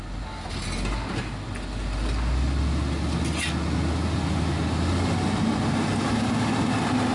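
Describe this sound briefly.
Caterpillar 140K motor grader's diesel engine running under load as its blade pushes cold asphalt mix, growing steadily louder as the machine comes closer.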